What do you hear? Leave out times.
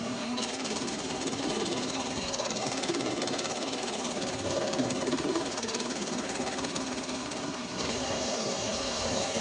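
Metal lathe running and cutting.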